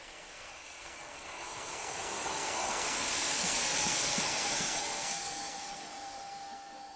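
Czech Railways class 814 diesel multiple unit passing by, its engine and wheel noise swelling to its loudest about halfway through, then fading as it moves away. A few short clicks come at its closest, and a faint high whine lingers as it recedes.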